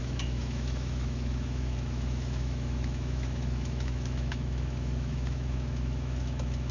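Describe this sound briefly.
Kubota tractor and DR Power mower engine running steadily while mowing through tall grass and reeds. Scattered crackles of stalks snapping and brushing against the machine run over the even engine hum.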